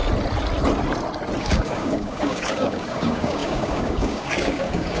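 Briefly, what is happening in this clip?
Wind rumbling on the microphone over water splashing and dripping around a small wooden rowboat as its oars dip.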